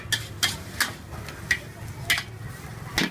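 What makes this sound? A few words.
wok frying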